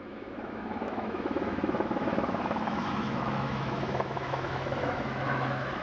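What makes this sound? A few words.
helicopter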